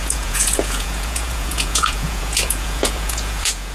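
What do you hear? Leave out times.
Campfire crackling, with irregular sharp pops and snaps.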